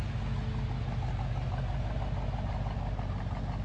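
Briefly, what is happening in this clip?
1971 Corvette Stingray's 454 cubic-inch big-block V8 running at idle, a steady low rumble.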